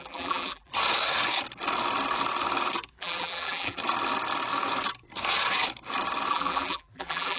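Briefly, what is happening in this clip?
Rotary telephone dial being wound round and let spin back, digit after digit, as a long number is dialed.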